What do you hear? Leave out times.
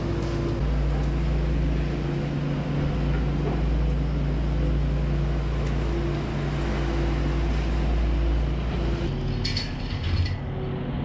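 Kubota skid steer's diesel engine running while it moves a round bale, its engine speed shifting up and down several times, with a few light knocks and clanks.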